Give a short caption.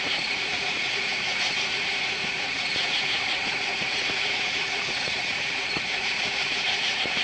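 Night insect chorus: crickets trilling steadily.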